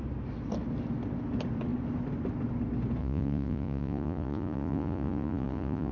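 A vehicle driving at a steady pace: an even low engine and road rumble, with a few faint clicks.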